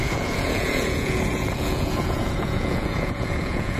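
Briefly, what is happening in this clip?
Racing karts' small engines droning as they pass and pull away along the track.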